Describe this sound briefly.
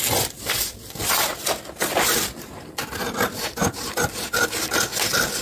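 Sewing scissors cutting through brown pattern paper in a run of irregular snips, with the paper rustling and scraping on the table.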